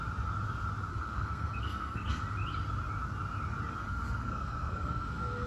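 Chorus of Brood X periodical cicadas, a steady high drone at one even pitch. A few short bird chirps come about one and a half to two and a half seconds in.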